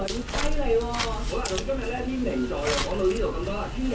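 People talking quietly, with soft rustling and pressing sounds of hands kneading a large ball of dough on a floured metal baking tray.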